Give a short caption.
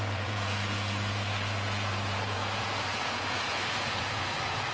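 Jet engines of an Airbus A321 and a Boeing 777-300ER taxiing nose-on, a steady even rush at taxi power. It starts after a brief dead gap.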